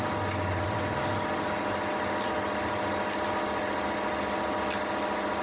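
Steady mechanical hum holding several fixed tones, with a few faint clicks.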